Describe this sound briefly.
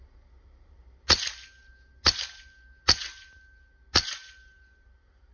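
AEA HP PCP air rifle firing six shots.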